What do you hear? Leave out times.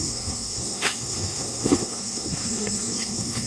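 Steady high-pitched buzzing of an insect chorus, with a few faint knocks and scrapes as a knife blade works dry soil.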